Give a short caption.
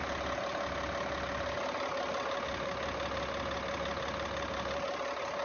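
Caterpillar C10 inline-six diesel engine in a Peterbilt 379 idling steadily, heard up close at the open engine bay, with a steady whine above the engine note.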